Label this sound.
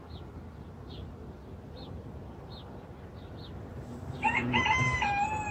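rooster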